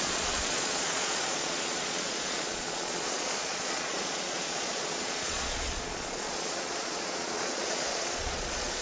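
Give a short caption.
5.5 kW Wieland IS-56 industrial vacuum cleaner running at full suction, a steady loud rush of air through the hose and floor nozzle as it sucks up a pile of red granules, dipping briefly a few times.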